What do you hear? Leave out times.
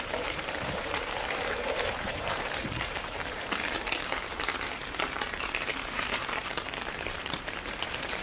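Steady rain pattering on a clear plastic umbrella overhead: a dense mass of small drop hits over the hiss of falling rain, with a few heavier drips standing out.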